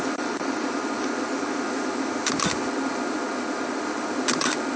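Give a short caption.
Steady buzzing hum from the safari game-drive vehicle.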